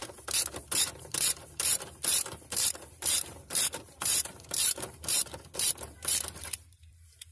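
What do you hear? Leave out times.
Hand ratchet wrench clicking in quick, even strokes as dashboard mounting bolts are loosened.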